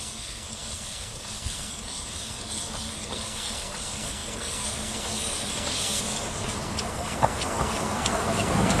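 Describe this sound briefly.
Double Fairlie steam locomotive Merddin Emrys running slowly with steam hissing and wheels clicking over the rail joints.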